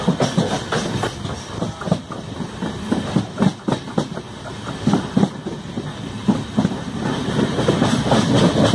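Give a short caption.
Wheels of an LHB passenger coach clattering over rail joints and points as an express train runs into a station, heard through an open coach doorway. The wheels make a continuous rumble and rush of noise dotted with irregular clicks and knocks.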